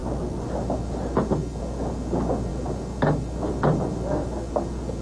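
Refrigerator door dispenser in use, with a mug held to it: several short clicks and knocks scattered over a steady low hiss.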